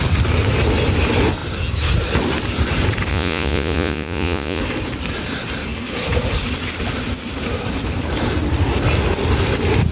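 Mountain bike riding down a muddy trail, heard from an action camera on the rider: a loud, steady rumble of wind on the microphone mixed with tyre and bike rattle.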